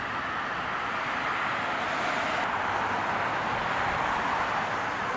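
Steady hiss of road traffic, an even wash of tyre and engine noise with no single vehicle standing out.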